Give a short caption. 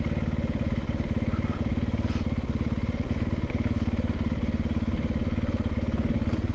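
Dirt bike engine running steadily.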